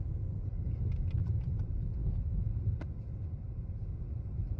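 Low, steady rumble of a car's engine and tyres heard from inside the cabin while it drives slowly along a snow-covered road, with a few faint scattered clicks.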